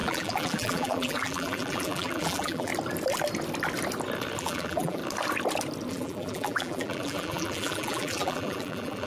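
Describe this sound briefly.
Water sloshing and splashing in a plastic basin as hands rub and turn raw chicken drumsticks, with many irregular small splashes and knocks.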